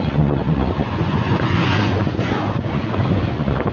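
Vehicle engine and road noise heard while travelling along a street, steady throughout, with a louder swell about halfway through.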